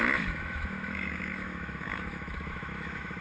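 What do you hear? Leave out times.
Honda motocross bike engine revving up and down as it is ridden around a dirt track, heard from a camera mounted on the bike with wind rumbling on the microphone.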